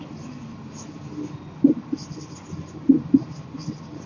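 Marker writing on a whiteboard: faint, short strokes as a word is written out, with a few sharper strokes about two seconds in and again near the end.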